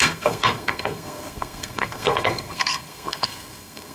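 Light metal clicks and clinks of a steel bench vise being worked and of the socket and plastic wiper arm being handled in its jaws, with the new bearing just pressed in. There are several quick clicks in the first second and another cluster about two seconds in.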